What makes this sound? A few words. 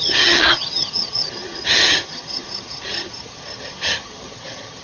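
breathing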